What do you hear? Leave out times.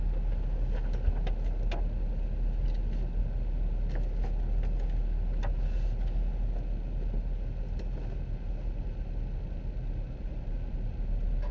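Steady low car rumble inside the cabin, engine and road noise as the car idles and creeps along, with scattered light clicks.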